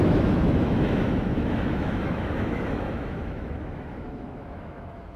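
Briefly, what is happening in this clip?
Jet aircraft passing.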